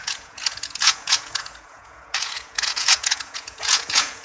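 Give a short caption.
Plastic 4x4 Rubik's cube clicking and clacking as its layers are turned in quick runs of moves, with short pauses between runs, while the parity algorithm is worked through.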